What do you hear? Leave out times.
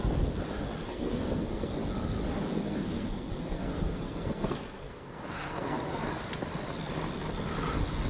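Fat bike being ridden along a forest trail: continuous rolling noise from the wide tyres, with wind buffeting the microphone and frequent low thumps from bumps in the trail.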